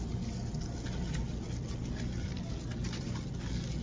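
Aluminium hair-highlighting foils crinkling in short, repeated crackles as they are unfolded and pulled from the hair, over a steady low hum.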